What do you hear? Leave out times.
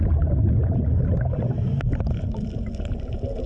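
Underwater sound of a scuba diver breathing through a regulator.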